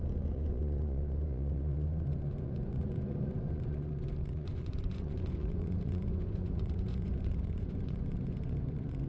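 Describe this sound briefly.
Mitsubishi Fuso Aero Ace coach's diesel engine droning with tyre and road noise, heard from inside the passenger cabin. The engine's pitch shifts several times as the bus drives on.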